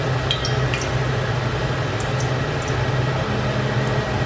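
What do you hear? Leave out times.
A little oil heating in an empty stainless steel wok on a gas hob, giving a few sharp pops and ticks over a steady low hum.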